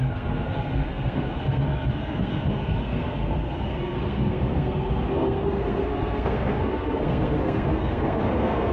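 Saikyō Line electric commuter train running at speed, heard from inside the carriage: a steady low rumble of wheels on rail with a faint motor whine, growing gradually louder.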